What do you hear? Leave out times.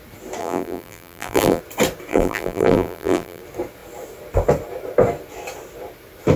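Handling noise of a toy ship being tipped and lowered by hand: a quick run of light knocks and clicks, more scattered knocks.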